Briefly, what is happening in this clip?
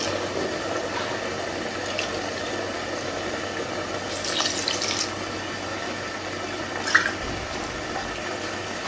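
Water being poured from a cup into an aluminium pressure cooker of rice and vegetables: three cups' worth, a steady splashing pour.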